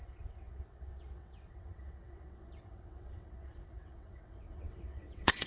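A single shot from a Gamo Wildcat Whisper .177 break-barrel pellet rifle: one sharp crack about five and a half seconds in, with a brief ringing tail.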